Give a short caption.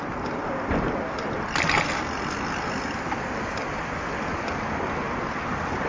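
Steady rush of traffic on a busy multi-lane road alongside, mixed with wind on the microphone as the bicycle rolls along the path.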